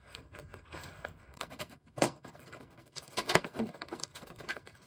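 Paper gift bag rustling and crinkling as it is handled and opened, with scattered small clicks and one sharper snap about two seconds in.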